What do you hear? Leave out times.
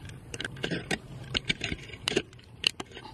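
A macaque biting and chewing a ripe mango: a run of wet smacking and clicking bites and slurps, over a low steady hum.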